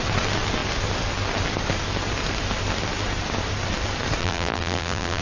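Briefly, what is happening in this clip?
Steady hiss of old film soundtrack noise, with a low hum and scattered crackles and pops.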